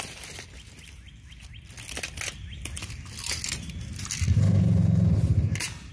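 Small crackles and rustles of dry leaf litter and the handheld camera being shifted. Near the end a low hum lasts about a second and a half, followed by one sharp click.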